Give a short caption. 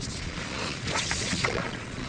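Fly line being hand-stripped in on a saltwater fly rod: a run of light clicks.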